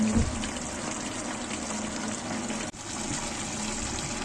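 Chicken pieces frying in oil and masala in a steel kadai, a steady sizzle that breaks off for an instant about three seconds in.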